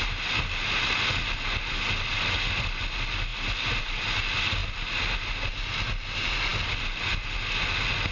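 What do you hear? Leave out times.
Offshore powerboat running steadily at speed: a continuous engine drone mixed with rushing water and wind buffeting the bow-mounted microphone.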